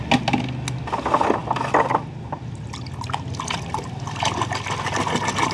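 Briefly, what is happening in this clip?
A hand splashing and sloshing about in a shallow tub of water, with several sharper splashes among the churning.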